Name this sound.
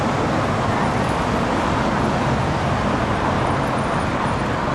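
traffic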